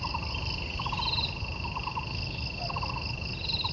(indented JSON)
{
  "title": "中路坑桃米里, Puli Township - Sound of insects and birds",
  "date": "2016-05-06 07:08:00",
  "description": "Birds called, Sound of insects\nZoom H2n MS+XY",
  "latitude": "23.95",
  "longitude": "120.92",
  "altitude": "590",
  "timezone": "Asia/Taipei"
}